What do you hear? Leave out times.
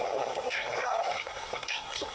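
Duck curry bubbling at a hard boil in an open metal pot over a wood fire, with a metal ladle stirring it and clinking against the pot a few times.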